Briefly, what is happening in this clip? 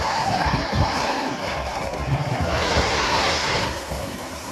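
HO scale model passenger train running past close by: a steady rushing rumble of its wheels on the rails and its motor.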